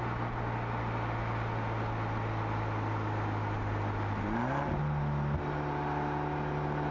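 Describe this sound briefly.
Exhaust note of a BMW F30 320i's 2.0-litre turbocharged four-cylinder through an aftermarket Aura end muffler, heard at the tailpipe while driving.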